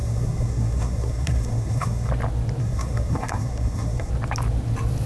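A person sipping a drink through a straw from a plastic tumbler, with small mouth and swallowing clicks and some rustling of paper sheets in the hands, over a steady low hum.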